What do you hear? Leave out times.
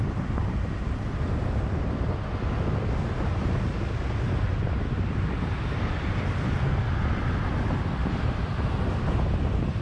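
Steady low rumble of a vehicle driving along a road, with wind buffeting the microphone.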